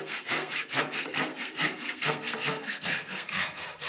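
Dual-sided Japanese pull saw crosscutting a wooden axe handle in a vise with its fine crosscut teeth: quick, even back-and-forth strokes, about three a second.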